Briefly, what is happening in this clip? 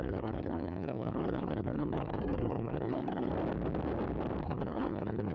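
Steady wind buffeting the camera microphone as a bicycle descends at about 58 km/h: an even, loud rushing noise with no distinct events.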